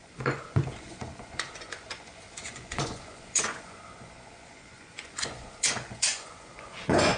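Scattered sharp clicks and knocks of hard plastic as an airsoft electric pistol's grip and frame are handled and pulled apart, parts clattering on a plastic work mat; the loudest knock comes near the end.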